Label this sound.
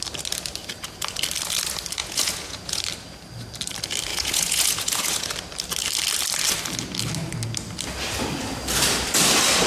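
candy wrapper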